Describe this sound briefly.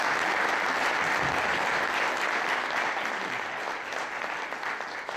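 Audience applauding.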